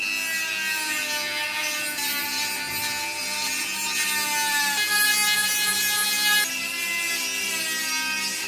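Electric rotary tool with an abrasive sanding drum grinding rust off the inside of a rusty metal knife-handle ring: a high motor whine over a scratchy grinding hiss, the pitch stepping a few times as the drum bears on the metal.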